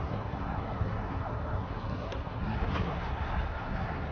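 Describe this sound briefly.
Steady traffic noise of semi-trucks and highway vehicles running, with a few sharp clicks.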